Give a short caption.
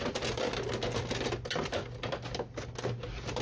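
Plastic housing covers of a Canon Pixma MG6820 printer being handled, fitted and snapped into place by hand: irregular clicks, knocks and rattles over a steady low hum.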